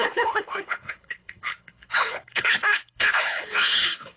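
Small child laughing in a fit of giggles: a quick run of short laugh pulses, then several louder, high-pitched bursts of laughter from about two seconds in.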